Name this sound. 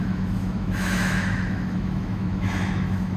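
breathing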